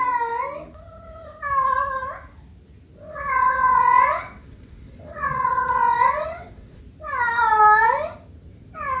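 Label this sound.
cat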